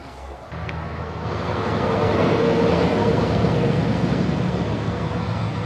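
A passing engine drone: a steady hum carrying a few low tones that starts about half a second in, swells over the next two seconds, then slowly fades.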